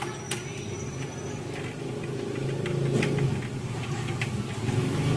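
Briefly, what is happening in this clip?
Background motor-vehicle noise.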